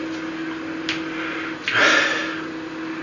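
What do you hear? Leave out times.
A man sniffing beer from a glass to take in its aroma.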